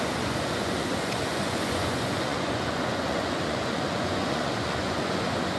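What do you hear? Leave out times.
The Ewaso Nyiro River in flood, its brown water roaring as a steady, unbroken rush of turbulent water.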